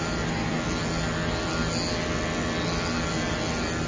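Cordless dog grooming clipper fitted with a guard comb, running with a steady hum as it is worked over a dog's coat.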